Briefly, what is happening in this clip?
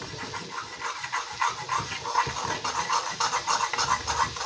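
Metal spatula stirring and scraping scrambled eggs around a metal kadhai on the stove: quick scratchy strokes.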